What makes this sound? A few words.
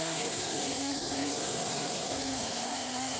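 chainsaw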